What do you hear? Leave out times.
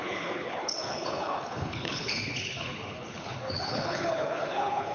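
Indoor futsal play on a wooden sports-hall floor: the ball being kicked and bouncing, short high squeaks of shoes on the court, and players calling out, all echoing in the large hall.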